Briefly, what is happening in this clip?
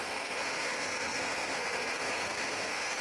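Motorcycle riding at open-road speed: wind rushing over the microphone.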